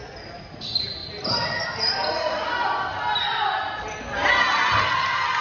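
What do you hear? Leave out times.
Basketball bouncing on a hardwood gym floor, with voices calling out, echoing in a large gym.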